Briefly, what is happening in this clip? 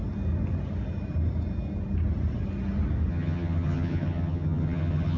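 Steady low rumble of background noise with a faint hum.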